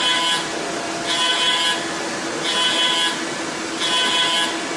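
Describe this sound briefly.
CNC vertical machining center milling AL6061 aluminium.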